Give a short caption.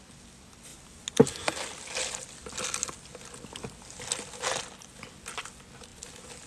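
Freshly poured cola fizzing in a plastic cup.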